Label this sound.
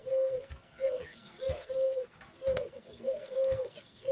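dove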